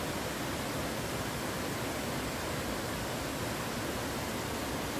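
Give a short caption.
Muddy floodwater rushing steadily, an even hiss that never changes.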